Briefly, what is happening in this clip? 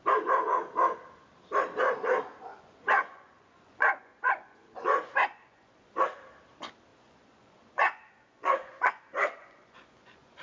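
A dog barking over and over in short, sharp barks, some coming in quick runs of three or four.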